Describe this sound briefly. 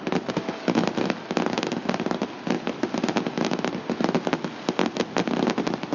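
Fireworks display going off without pause: a dense, unbroken rapid crackling and popping of many shells and crackle effects bursting at once.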